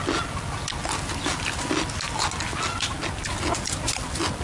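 A person eating close to the microphone: chewing and lip-smacking in irregular sharp clicks, several a second, with a spoon scooping rice from a plate.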